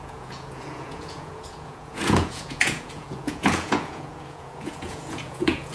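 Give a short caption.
Cornish Rex kittens playing rough around a cardboard box.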